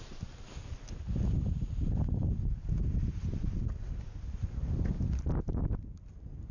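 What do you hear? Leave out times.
Wind buffeting the microphone of a paraglider pilot's camera in flight.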